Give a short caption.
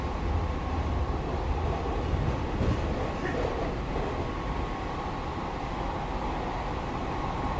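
Hanshin 8000 series electric train running, heard from on board: a steady rumble of wheels and motors.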